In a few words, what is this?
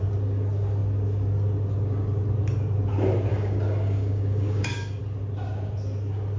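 cutlery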